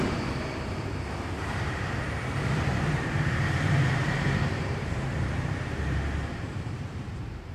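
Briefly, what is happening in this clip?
Steady low background rumble while a marker draws on a whiteboard.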